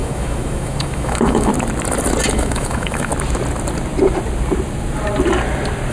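A wine taster sipping red wine and working it around his mouth: a few faint slurps and mouth sounds over a steady low hum.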